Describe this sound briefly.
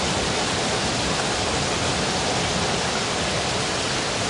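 Steady rain hissing through a thunderstorm.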